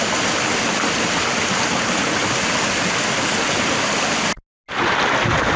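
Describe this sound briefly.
Rocky stream running and splashing over boulders in a steady rush, broken by three brief gaps of silence.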